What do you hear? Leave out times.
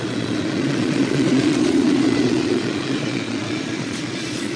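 Double-stack container train's cars rolling on the rails: a steady rumble of steel wheels with faint high-pitched wheel squeal over it.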